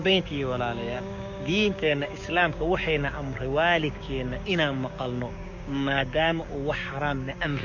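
A man talking, with a steady high-pitched chirring of crickets behind his voice.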